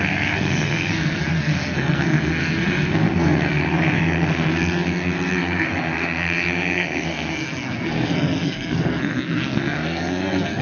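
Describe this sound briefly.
A pack of standard underbone motorcycles racing together, many small engines running at once with overlapping pitches rising and falling as riders throttle up and back off.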